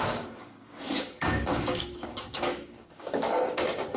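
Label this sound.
metal panel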